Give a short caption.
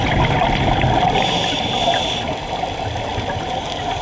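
Scuba breathing heard underwater through a camera housing.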